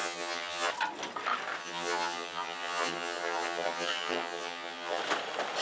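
A lawn tractor tipped on its side and manhandled sideways: a string of irregular knocks, clunks and scrapes from its body and wheels, with shoes shuffling and crunching on gravel.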